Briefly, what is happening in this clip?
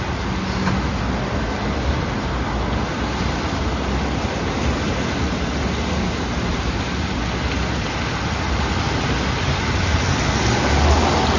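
Steady road traffic on a busy city street: car tyres and engines passing continuously.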